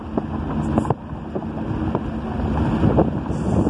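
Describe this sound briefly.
Car driving with a steady engine drone and road noise, wind buffeting the microphone, and frequent small clicks and knocks.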